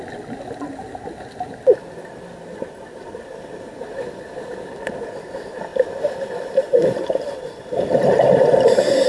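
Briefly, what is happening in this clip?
Underwater sound of a scuba dive: a quiet gurgling background with a few sharp clicks.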